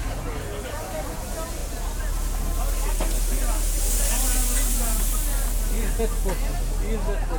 city marketplace.walking while recording
2 May 2008, 11:00